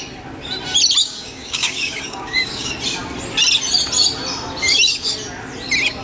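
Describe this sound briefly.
Lorikeets chattering and screeching: a continuous stream of shrill, quick calls, many falling in pitch, with a few brief lulls.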